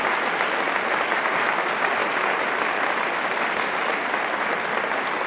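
Audience applauding steadily, beginning to die down near the end.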